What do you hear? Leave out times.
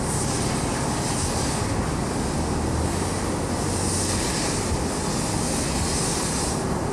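Large drum fan running: a steady, loud roar with a low hum.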